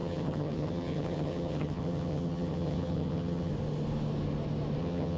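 Bass boat's outboard motor running at speed across open water, with wind on the microphone and water rushing along the hull. The engine note shifts about one and a half seconds in and then holds steady.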